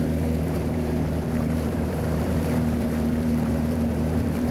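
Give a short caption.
Boat motor running at a steady speed.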